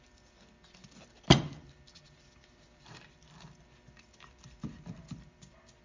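A single sharp knock on the workbench about one and a half seconds in, then a foam brush scrubbing wood glue across a mahogany board, with a few lighter knocks.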